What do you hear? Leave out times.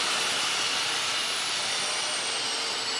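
Turbine whine and hiss from a parked C-130 Hercules with its propellers stopped.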